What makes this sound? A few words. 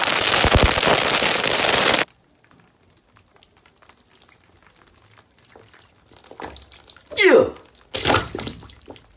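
cracker box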